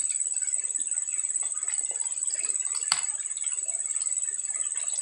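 Outdoor ambience: a steady high-pitched insect drone with faint scattered ticks, and one sharp click about two and a half seconds in.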